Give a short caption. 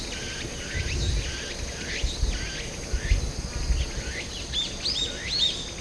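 Outdoor ambience of insects trilling steadily at a high pitch.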